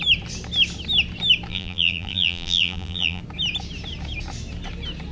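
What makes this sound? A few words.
chick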